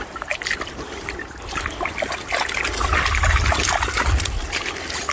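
Shallow river water splashing and trickling as a small sea trout thrashes at the edge. The splashes come thicker and louder from about halfway.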